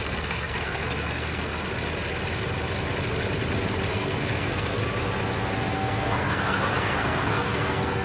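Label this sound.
leaf blower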